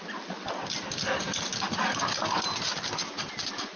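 Irish Wolfhounds playing: faint scuffling with a quick, irregular run of clicking taps that starts about a second in, with a few brief dog vocal sounds among them.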